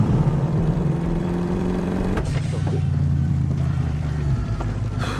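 1969 Ford Mustang's V8 engine running steadily at cruising speed. The engine note drops about halfway through.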